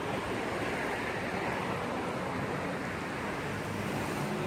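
Steady hiss of road traffic on a city street, with an engine hum growing louder near the end as a vehicle comes closer.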